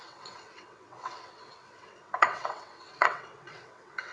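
A spoon stirring crisp fried, spice-coated chickpeas in a glass bowl: the dry chickpeas rustle and rattle, with a few sharp clinks of the spoon against the glass, two of them loudest a little past halfway.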